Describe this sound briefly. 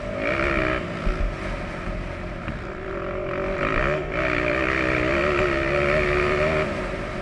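Motocross dirt bike engine under race riding, with the revs repeatedly climbing hard and falling away as the throttle is opened and shut through corners and straights. It is heard from a camera mounted on the bike itself.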